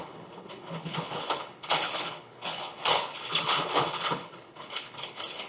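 Irregular clicks, knocks and rustling of household things being handled, with one sharp knock about two and a half seconds in.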